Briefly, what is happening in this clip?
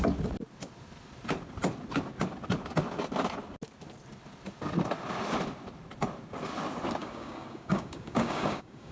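A knife or machete chopping into a palm trunk.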